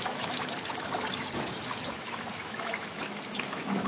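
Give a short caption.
Water trickling and splashing steadily into a stone fountain basin.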